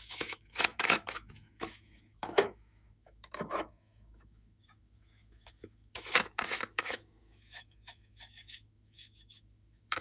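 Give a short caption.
Scattered clicks, crackles and short rustles from hands opening small plastic slime containers and pouring their contents into a tray of glossy slime, in irregular bursts with quiet gaps between.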